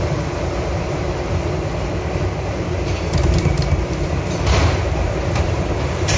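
Subway train running through a tunnel: a steady low rumble of the car on the rails, with a few sharp clacks, the loudest about four and a half seconds in and again near the end.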